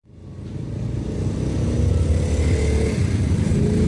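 Yamaha YBR 125 motorcycle's single-cylinder engine running on the move, starting a moment in and growing louder over the first two seconds, then holding steady.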